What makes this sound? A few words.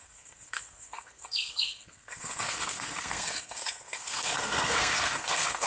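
leaf litter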